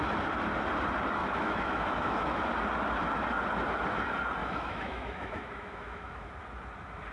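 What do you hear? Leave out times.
Class 46 diesel locomotive 46 055, with its Sulzer twelve-cylinder engine under load, hauls a parcels train up a steep 1-in-42 gradient.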